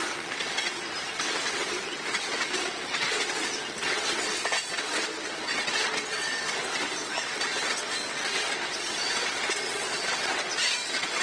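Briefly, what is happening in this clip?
Freight train boxcars rolling past on jointed rail with a steady clatter of wheels over rail joints and brief high wheel squeals.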